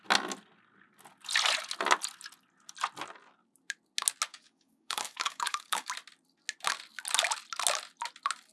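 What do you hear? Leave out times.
Water splashing in irregular short bursts over a faint low steady hum.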